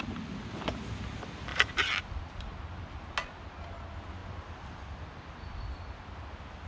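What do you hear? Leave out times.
Carp-fishing tackle being handled.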